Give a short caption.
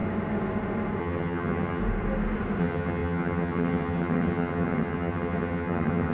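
Hydraulic excavator's diesel engine running steadily under working load, heard from inside the cab. A whine rises and falls now and then as the hydraulics are worked.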